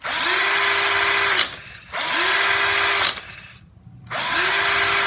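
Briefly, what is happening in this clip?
Cordless drill motor run free in six short bursts, each spinning up, holding a steady whine and winding down.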